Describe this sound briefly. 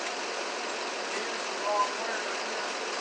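A steady mechanical drone at an even level, with a few faint hum tones in it, broken by occasional light clicks and knocks.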